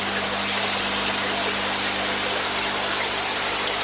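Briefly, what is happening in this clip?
Aquarium filtration and aeration running: a steady hiss of bubbling, trickling water over a constant low pump hum.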